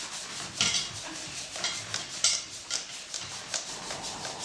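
Short scratchy rubbing strokes at irregular intervals, about six of them, from a hand-held object worked over a cloth garment on a table.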